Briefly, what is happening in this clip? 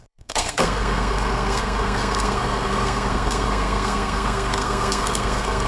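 16mm film projector running: a steady motor hum with clattering ticks from the film mechanism.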